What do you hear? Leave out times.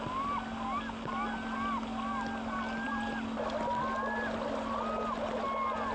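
A flock of birds calling: many short, overlapping calls that rise and fall in pitch, over a steady low hum.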